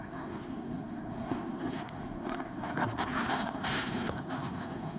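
Phone being handled and set down at floor level while bare feet move on a concrete floor, giving small knocks and scuffs and one sharp click about four seconds in.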